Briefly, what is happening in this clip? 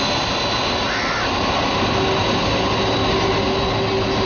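Jet engines of a Boeing 747 freighter running as it taxis onto the runway: a steady roar with a high, constant whine over it.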